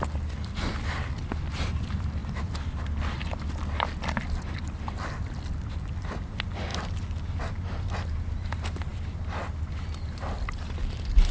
Wildschweine über der Tropfsteinhöhle Wiehl, die mit den Rüsseln wühlen und grunzen.
Wild pigs over the stalactite cave Wiehl, they dig with the trunks and grunt.
25 July 2014, 14:00